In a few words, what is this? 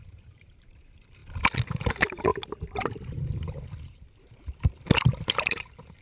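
water splashing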